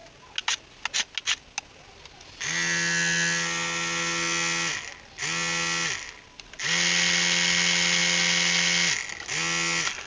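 Small brushed DC motor spinning a plastic propeller fan, switched on from the radio remote four times: two runs of about two seconds and two short ones, each speeding up and winding down in pitch. A few light clicks come before the first run and after the last.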